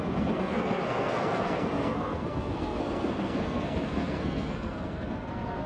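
Giant Dipper wooden roller coaster train running over its wooden track, a loud continuous rumble and rattle through the timber structure, easing slightly toward the end. A few faint high-pitched glides come in near the end.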